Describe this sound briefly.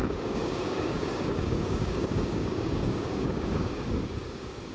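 A train passing through the station.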